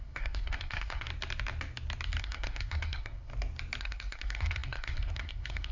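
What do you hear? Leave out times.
Fast, continuous typing on an Akko ACR64 mechanical keyboard with Akko Ocean Blue switches lubed with Krytox 205g0, an FR4 plate, stock foam and Fog OEM-profile keycaps, broken by a few short pauses.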